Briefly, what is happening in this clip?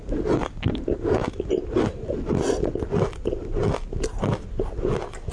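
Refrozen shaved ice coated in matcha powder being bitten and chewed close to the microphone.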